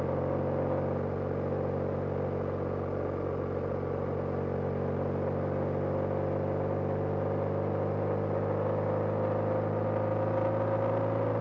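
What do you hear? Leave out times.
BMW GS motorcycle engine running steadily at cruising speed, heard from the rider's position.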